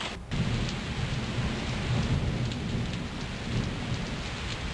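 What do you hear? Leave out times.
Heavy rain mixed with hail pelting a garden in a thunderstorm, a dense steady hiss.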